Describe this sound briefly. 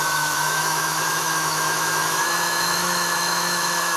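Repaired Sherline 5000 mill DC motor running.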